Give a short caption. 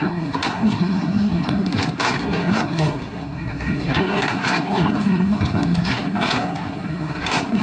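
Hitachi hydraulic excavator's diesel engine running, swelling again and again under hydraulic load as the machine digs and swings. Scattered clanks and clatter of the steel bucket and rocks cut through at irregular moments.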